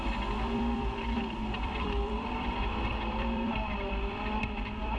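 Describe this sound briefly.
Side-by-side UTV engine running steadily under way, its pitch drifting gently up and down with the throttle.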